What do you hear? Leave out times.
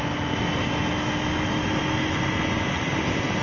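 Honda CG 125's single-cylinder four-stroke engine running steadily at cruising speed, mixed with heavy wind and road rush on the helmet-mounted microphone.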